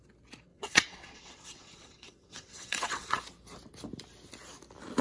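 A picture-book page being turned by hand: paper rustling and crinkling, with a sharp tap about a second in.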